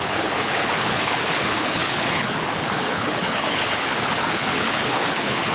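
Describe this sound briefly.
Steady rushing hiss of water as motorcycles and cars wade slowly through a flooded street, tyres ploughing through the shallow floodwater.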